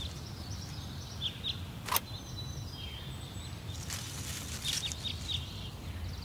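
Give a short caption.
Manual hedge shears snipping a few times.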